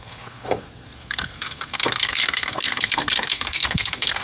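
Metal hand tools clicking and rattling rapidly and irregularly, starting about two seconds in.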